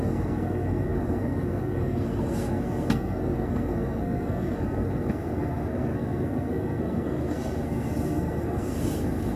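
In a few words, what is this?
car interior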